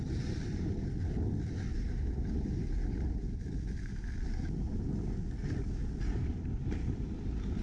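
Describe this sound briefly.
Wind rushing over a helmet or handlebar camera's microphone on a fast ski-bike descent, mixed with the skis hissing and scraping over packed snow.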